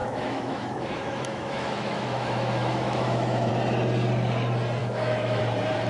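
A low, steady engine hum, as of a passing vehicle, that grows louder through the middle and falls away at the end.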